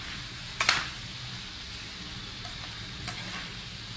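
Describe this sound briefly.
Liver and skin pieces sizzling as they fry in a pan while a utensil stirs them, with a few sharp knocks against the pan.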